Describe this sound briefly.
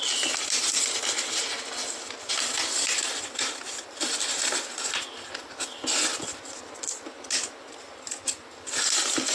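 A sheet of paper being folded and creased by hand: irregular crisp rustles and sharp crinkles as the folds are pressed and smoothed flat with the fingers.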